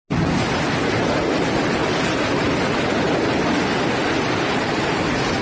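Steady rushing noise of heavy rain and floodwater, with a brief break a moment after the start.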